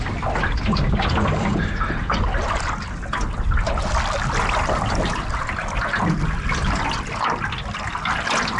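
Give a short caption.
Water lapping and splashing against the aluminium hull of a Grumman Eagle 15 sailing canoe under way, a steady wash with many small splashes.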